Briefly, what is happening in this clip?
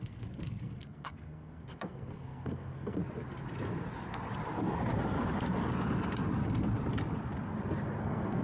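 Hard plastic wheels of a Little Tikes Cozy Coupe ride-on car rolling and rattling over a tarmac path, with many sharp clicks and knocks from the plastic body. The rolling gets louder in a few stretches as the car picks up speed.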